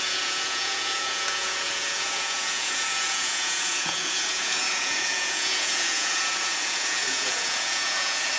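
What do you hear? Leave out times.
Roomba robot vacuum running steadily.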